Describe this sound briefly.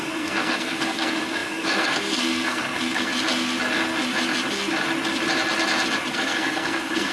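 3D printer at work.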